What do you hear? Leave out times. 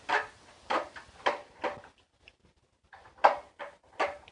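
Skateboard knocking against concrete over and over as it is rocked up onto its tail and dropped back down.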